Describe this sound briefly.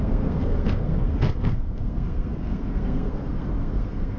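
Bicycle ride: wind rushing over the microphone and tyres rumbling on the trail.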